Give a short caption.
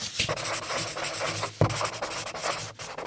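Marker drawing on paper: the tip scratching across the sheet in a continuous run of strokes, broken by many short pauses where it lifts off.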